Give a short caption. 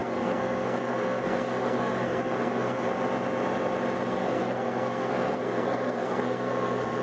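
Tecnam P92 ultralight's engine and propeller heard from inside the cabin during takeoff.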